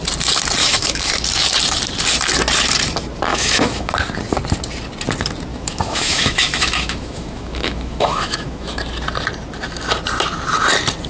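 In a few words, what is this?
foil wrapper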